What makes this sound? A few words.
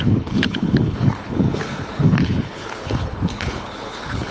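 footsteps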